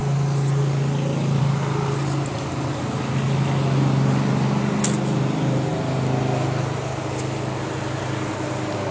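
A steady motor hum: a low, even drone with weaker wavering tones above it, with a couple of faint ticks.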